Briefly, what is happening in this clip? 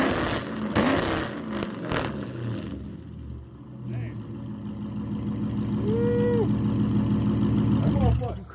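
Dodge Charger engine idling loudly.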